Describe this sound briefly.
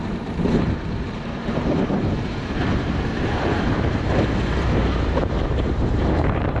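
Wind buffeting the microphone: a rushing, rumbling noise that swells and eases without a break.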